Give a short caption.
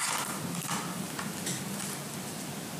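Paper rustling as a slim softcover book is opened and its pages are turned and smoothed by hand: a few short, soft rustles.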